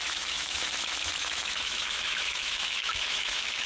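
Flour-coated raccoon pieces frying in hot oil in a cast-iron skillet: a steady sizzle with small crackling pops of spattering oil.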